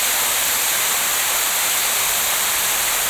stuttgart, königstr, fountain
a modern fountain in the shopping zone - spraying water rings
soundmap d - social ambiences and topographic field recordings
Stuttgart, Germany, 19 June 2010